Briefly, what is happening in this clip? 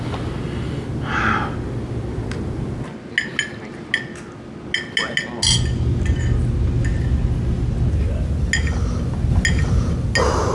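Cutlery and dishes clinking on cafeteria trays and plates.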